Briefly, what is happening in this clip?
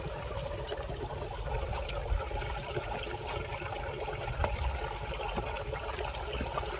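Water trickling steadily, with faint scattered knocks and scrapes from a metal bar digging in wet mud.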